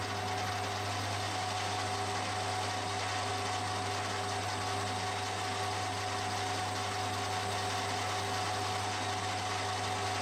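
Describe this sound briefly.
Metal lathe running steadily with a faceplate fixture spinning: an even motor hum with a few steady tones above it, while red Scotch-Brite is held by hand against the turning venturi to polish it.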